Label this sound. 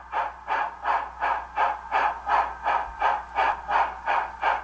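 steam locomotive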